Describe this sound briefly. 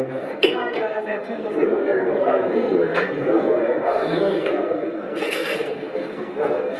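Indistinct voices talking in a large room, not picked out as words.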